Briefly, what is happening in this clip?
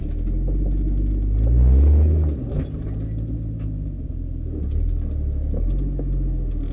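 Rock-crawling buggy's engine working under load.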